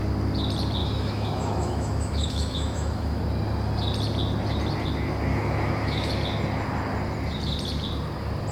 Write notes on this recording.
Bird sounds, Traffic Sound, Zoom H2n MS+XY